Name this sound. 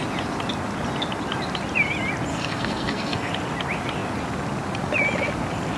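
bird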